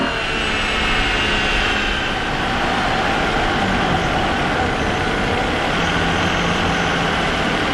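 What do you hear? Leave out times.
Vauxhall Omega's 3.2-litre 24-valve Y32SE V6 running under way, heard close to its K&N air intake, with a custom exhaust. The engine note climbs and falls several times.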